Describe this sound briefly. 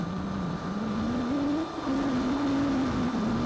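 Electric motor and propeller of an AXN foam FPV plane in flight, the buzz rising and falling in pitch as the throttle changes.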